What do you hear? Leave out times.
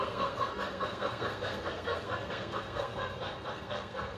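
O gauge model freight train rolling past on three-rail track, its wheels clicking in a fast, steady rhythm over the rail joints and growing steadily fainter as it moves away.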